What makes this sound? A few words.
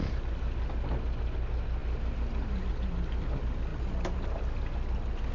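boat engine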